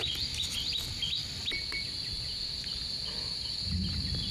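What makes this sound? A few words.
insects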